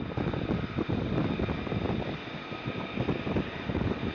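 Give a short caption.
F-35B's Pratt & Whitney F135 turbofan running on the ground as the jet taxis: a steady high whine over a dense, rough rumble.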